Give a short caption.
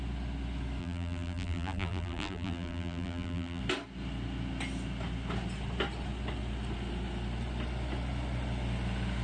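Hitachi ZX60 mini excavator's diesel engine running steadily while the machine works its boom and swings, with irregular clicking and rattling over the engine note.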